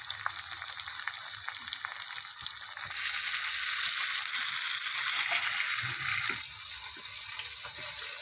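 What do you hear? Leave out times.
Semolina-coated fish shallow-frying in hot oil in a pan.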